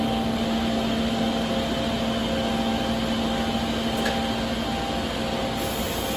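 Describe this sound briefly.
SCM ME25 edgebander running, a steady mechanical hum with a fixed low tone.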